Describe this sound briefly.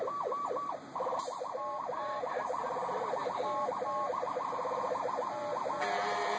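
Emergency siren on a rescue squad truck, heard from inside the cab while responding to a call. It wails up and down.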